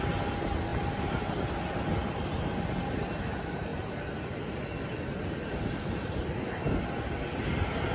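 Steady jet aircraft noise with a faint, even high whine held underneath.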